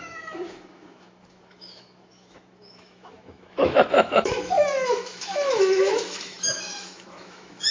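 A dog whining: one faint falling cry near the start, then from about halfway a run of loud, wavering, drawn-out cries that rise and fall in pitch.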